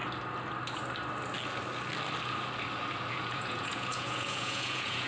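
Raw boneless chicken pieces dropped by hand into hot oil in a karahi, with a soft, steady sizzle that grows a little louder in the second half and a few faint ticks.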